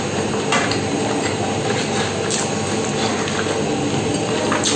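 Fingers mixing rice and curry on a banana-leaf-lined plate: soft squishing with three faint clicks, over a steady low hum.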